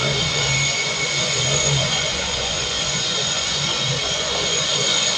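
Small propeller airplane's engine running steadily on the airstrip before take-off, a steady high whine over a low droning hum that pulses in strength.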